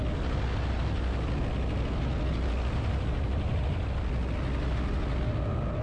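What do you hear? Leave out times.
Helicopter in flight, heard from inside its open-door cabin: the rotor and turbine engine run with a steady, heavy roar and a whine that fades in and out, over rushing air from the open door.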